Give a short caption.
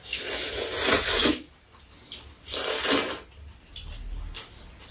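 Noodles being slurped from a bowl of noodle soup: two long slurps.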